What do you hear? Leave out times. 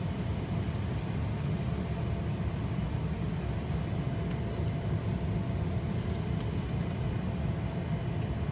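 Steady cabin noise of an Embraer ERJ-175LR in its climb after takeoff: a low rumble from its wing-mounted GE CF34-8E turbofans and rushing air.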